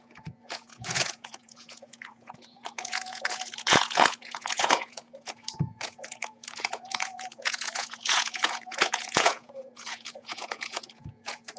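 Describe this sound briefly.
Foil-wrapped Topps Platinum trading-card packs being torn open and their wrappers crinkled by hand, in irregular bursts with short pauses, over a faint steady low hum.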